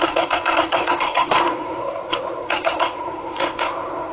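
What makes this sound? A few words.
airsoft gun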